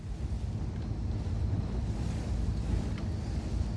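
Wind buffeting the microphone aboard a fishing boat at sea: a steady low rumble under an even hiss of wind and waves.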